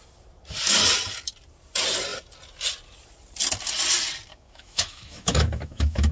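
Rummaging through objects by hand: three bursts of rustling and scraping, the first the loudest, then a run of knocks and dull thumps in the last few seconds.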